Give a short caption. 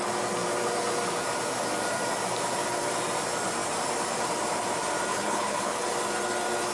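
A Giddings & Lewis 65-C5-F floor-type CNC horizontal boring mill running under power: a steady mechanical hum with several constant whining tones.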